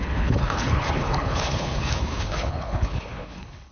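Hands scooping and patting wood mulch and dry leaves around a seedling, a rustling crackle with scattered small knocks that fades near the end.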